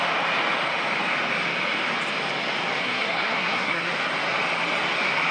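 Jet airliner's engines at takeoff thrust as it rolls down the runway and climbs out: a loud, steady rushing noise with a brighter hiss-like band high up.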